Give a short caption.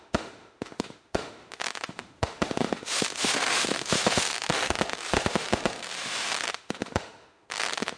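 Consumer aerial fireworks cakes firing: a string of separate sharp shots and bursts.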